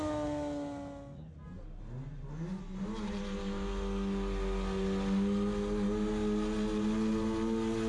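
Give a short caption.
Car engines held at high revs during burnouts, over the hiss of spinning tyres.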